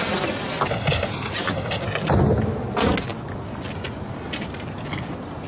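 Opel Astra car doors: handling clicks and rustle, then two doors slamming shut about two and two and a half seconds in, the first the louder.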